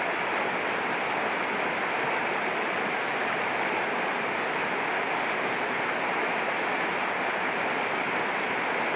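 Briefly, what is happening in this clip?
A fast mountain stream rushing and splashing over rocks in a steady, even roar of white water.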